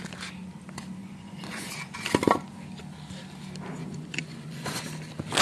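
Plastic and foam wrapping rustling and crackling, with light knocks, as a home theater Blu-ray unit is lifted and turned over in it; the crackling gets louder near the end. A faint steady hum runs underneath.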